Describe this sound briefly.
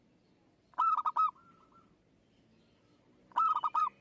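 Zebra dove (perkutut) cooing.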